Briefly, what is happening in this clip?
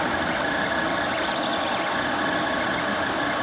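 Creality Ender-3 3D printer running a print: a steady hum from its cooling fans, with the stepper motors' whine shifting in pitch as the print head moves.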